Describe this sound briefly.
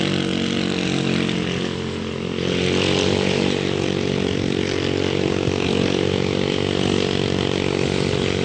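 Motorcycle engine running steadily while riding along a road.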